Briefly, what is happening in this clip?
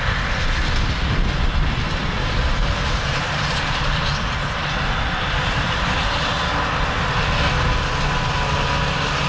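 Claas Jaguar 940 self-propelled forage harvester at work chopping grass, its engine and chopping gear running as a loud, steady machinery noise with a low rumble.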